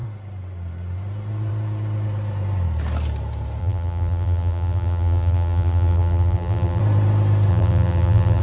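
Ferrari F12berlinetta's V12 running at low revs while the car manoeuvres at a wall, its deep note shifting about two and a half seconds in and again about six and a half seconds in, a little louder from then. A brief click about three seconds in.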